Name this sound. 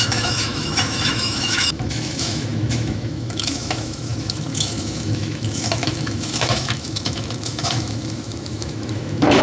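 spoon and pot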